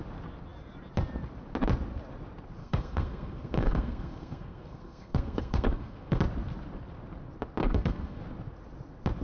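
Aerial firework shells bursting in a rapid-fire starmine sequence: sharp bangs come irregularly, about one to two a second and often in close pairs, each followed by a short echoing tail.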